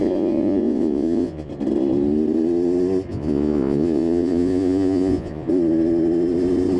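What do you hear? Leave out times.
Enduro dirt bike engine pulling hard under way.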